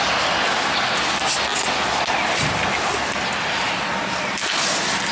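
A few brief taps and scuffs from wet sneakers on brick paving as a foot shifts and lifts, over a steady outdoor background hiss; the loudest tap comes about four and a half seconds in.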